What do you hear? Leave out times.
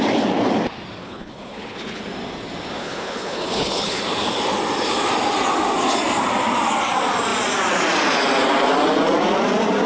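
X-47B unmanned combat air vehicle's single turbofan jet engine running as it comes in on approach with gear down.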